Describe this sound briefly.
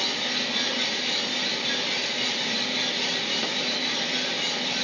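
Mill City 1 kg drum coffee roaster running steadily: a motor-and-fan hum under an even hiss.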